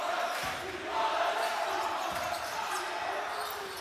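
A basketball bouncing on a hardwood gym floor during live play, a few low thumps over the steady murmur of a gym crowd.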